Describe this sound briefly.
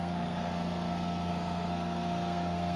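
Toro Dingo TX525 compact tracked loader running steadily under load, with a constant whine over the engine hum, as its Harley power rake churns through loose gravel.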